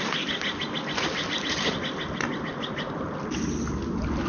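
Red squirrel's warning chatter: a fast, even rattle of short calls that fades out about three seconds in, with a single sharp click about two and a half seconds in.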